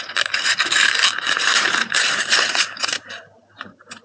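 Sheet of printer paper crinkling and rustling as it is handled and folded close to the microphone, dying away after about three seconds into a few faint ticks.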